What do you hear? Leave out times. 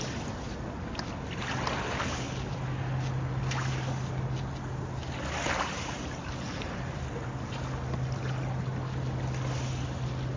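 Lakeside ambience.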